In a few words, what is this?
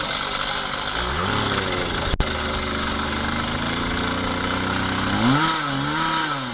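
cut-off saw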